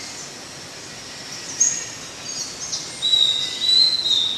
bird's soundscape and wind noise in trees, São Sebastião da Grama - SP, Brasil - bird's soundscape and wind noise in trees
This soundscape archive is supported by Projeto Café Gato-Mourisco – an eco-activism project host by Associação Embaúba and sponsors by our coffee brand that’s goals offer free biodiversity audiovisual content.